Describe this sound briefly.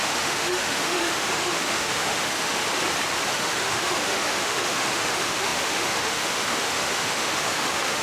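Steady rain falling onto the surface of a shallow stream: an even hiss of many drops striking the water, with the odd single drop standing out.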